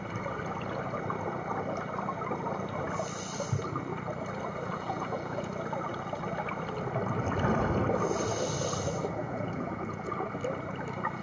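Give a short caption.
Scuba diver breathing underwater through a regulator.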